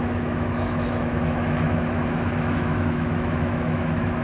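Steady mechanical hum with a few constant low tones.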